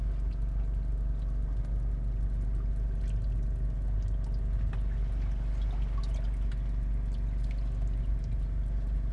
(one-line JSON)
{"title": "small round pool, Novigrad, Croatia - eavesdropping: flux", "date": "2012-09-10 23:38:00", "description": "round pool next to the sea; above the opening for seawater, small waves and engine of fishing boat - at night", "latitude": "45.31", "longitude": "13.56", "altitude": "3", "timezone": "Europe/Zagreb"}